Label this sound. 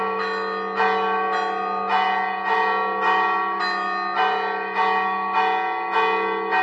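church bell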